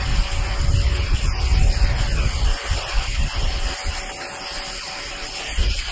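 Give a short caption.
Water jet from a Ryobi electric pressure washer's turbo nozzle hissing steadily against asphalt shingles as moss is blasted off, with a steady hum underneath.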